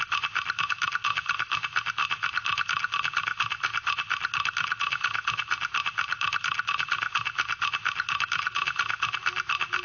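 A fast, even mechanical clatter, about ten beats a second, over a steady high whine, with a faint low hum joining near the end.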